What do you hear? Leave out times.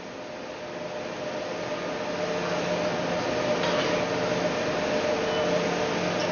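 Steady machine hum with a constant tone, typical of workshop equipment running.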